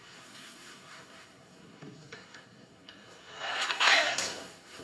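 A scrubbing sponge rubbed back and forth over the base panel of a kitchen counter, with one louder burst of scrubbing about three and a half seconds in that lasts about a second.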